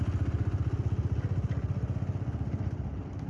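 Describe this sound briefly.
Motorcycle engine running as the bike pulls past and rides away.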